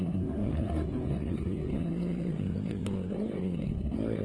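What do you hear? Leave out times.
A motocross dirt bike's engine at race pace, heard up close from on the bike. Its pitch climbs and drops again and again as it is throttled hard and shifted through the gears, and the sound is dull and muffled.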